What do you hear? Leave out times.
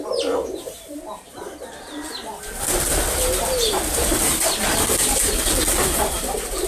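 Pigeons cooing over and over, faint, with stretches of rumbling, rustling handling noise in between.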